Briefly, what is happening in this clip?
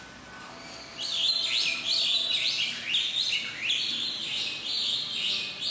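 A small bird chirping.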